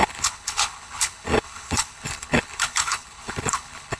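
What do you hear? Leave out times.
About a dozen small, sharp clicks and taps at irregular intervals, some in quick pairs and triples, from a hand handling wires and a small plastic connector inside an opened cassette deck.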